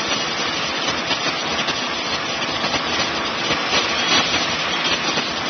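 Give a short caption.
Mobile crane's engine running steadily.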